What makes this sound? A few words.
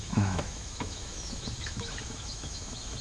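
water splash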